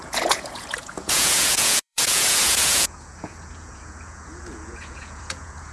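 A loud, even static-like hiss lasting about two seconds, cut by a split-second dropout, starting and stopping abruptly. It is followed by a low steady hum.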